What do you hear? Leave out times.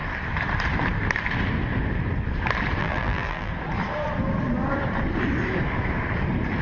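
Ice hockey play heard from a skater's body-worn camera: continuous scraping of skate blades on the ice with low rumble of movement on the microphone, scattered stick and puck clacks, and players' voices in the rink.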